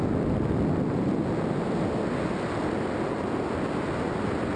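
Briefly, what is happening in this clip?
Wind rushing over the camera's microphone as a tandem pair descends under an open parachute canopy.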